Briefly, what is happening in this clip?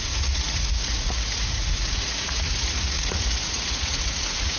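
Steady sizzling of burger patties, bacon and potatoes frying on a hot Blackstone flat-top griddle, with a low rumble underneath and a few faint ticks.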